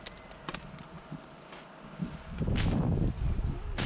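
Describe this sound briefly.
Dense vines and brush being pushed through and cut: rustling and snapping foliage with sharp cracks, several in quick clusters, over a low rumble that swells and fades.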